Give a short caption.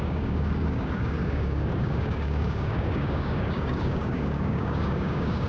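Go-kart's small petrol engine running steadily at speed, heard from the driver's seat.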